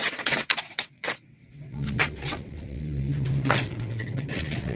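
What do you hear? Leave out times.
Clicking and rattling of small metal hardware and a plastic packet being handled.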